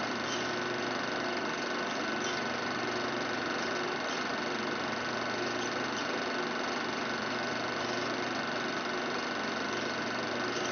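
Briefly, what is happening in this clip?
A film projector running: a steady mechanical whir and clatter with a constant thin hum.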